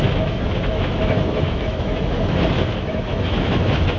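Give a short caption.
Manx Electric Railway Vestibuled Saloon No.6, an electric tramcar, running along the track, heard from inside the car: a steady rumble and whine with repeated clickety-clack clicks of the wheels over the rail joints.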